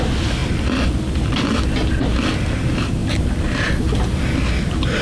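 An Oreo cookie bitten and chewed, a string of irregular crunches from one big mouthful.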